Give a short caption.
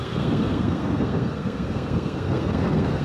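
Steady road traffic noise with a dense rumble of passing vehicles, and a few short vehicle horn beeps.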